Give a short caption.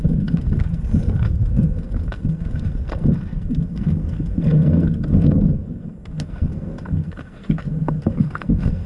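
Footsteps crunching on loose rock and gravel, with the rattle and knock of mountain bikes being pushed uphill over stony ground: a continuous run of irregular clatter.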